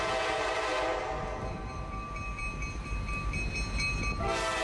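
Diesel locomotive's multi-chime air horn sounding for a road crossing: a long blast that weakens after about a second and a half, then a second long blast starting about four seconds in, over the low rumble of the approaching train.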